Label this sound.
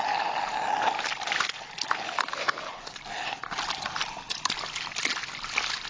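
pouring water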